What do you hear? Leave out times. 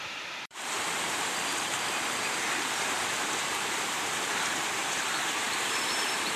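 Muddy floodwater rushing through a breach in a washed-out earthen road across a swollen river: a steady rushing noise that shifts in level a few times as the shots change.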